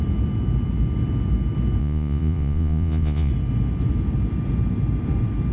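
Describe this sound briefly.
Boeing 737-800 cabin noise heard from a window seat while descending to land: a steady low roar of the engines and airflow.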